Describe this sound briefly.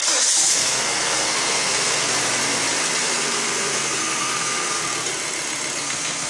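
Volvo S70 2.4T turbocharged five-cylinder engine starting for the first time after a cylinder head replacement.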